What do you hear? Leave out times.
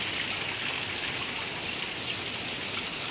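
Heavy rain pouring steadily on pavement and grass: an even, unbroken hiss.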